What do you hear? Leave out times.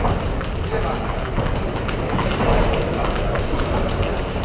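Boxing bout in an arena: boxers' footwork on the ring canvas and gloves landing, heard as scattered sharp knocks, over shouting voices from around the ring.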